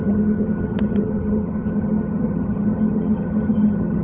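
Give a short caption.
Cabin noise of a Boeing 737 MAX 8 taxiing, heard from a window seat over the wing: the CFM LEAP-1B engines at idle and the cabin air give a steady loud hum with a strong low tone.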